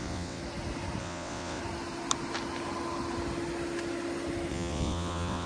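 A steady mechanical hum over outdoor background noise, holding one pitch and cutting off about four and a half seconds in, with a single sharp click near the middle.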